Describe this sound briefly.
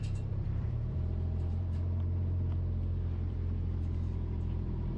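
Kubota side-by-side's engine running steadily at low speed, heard from inside its cab.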